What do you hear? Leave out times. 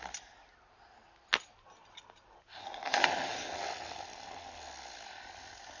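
Leather belt lashes: two sharp cracks early.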